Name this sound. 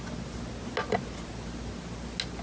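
rotary knob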